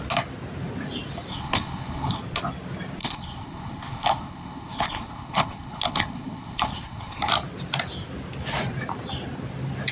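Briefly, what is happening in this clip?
Porst Compact-Reflex M42 film SLR body being worked by hand.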